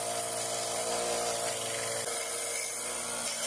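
Bench belt sander running steadily, with the cut end of a 304 stainless steel exhaust tube held against the belt. A motor hum lies under a high grinding hiss as the rough cut end is cleaned up.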